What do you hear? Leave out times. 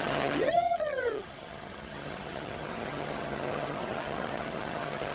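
Whitewater rapids rushing steadily around a kayak.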